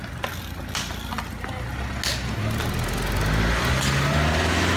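A few sharp clicks in the first half, the loudest a little after two seconds in, typical of road cyclists' cleats clipping into their pedals as they set off. A motor vehicle then drives up, its engine and tyre noise rising over the last couple of seconds.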